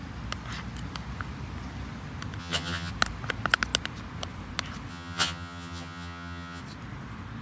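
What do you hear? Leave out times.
Steady low rumble of road traffic.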